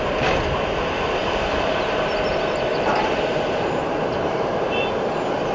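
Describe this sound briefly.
Boeing 737-800's CFM56 jet engines running steadily: a broad rush with thin, steady whining tones on top.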